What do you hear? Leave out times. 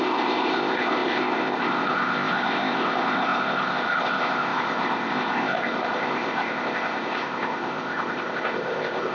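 Passenger train running along the track.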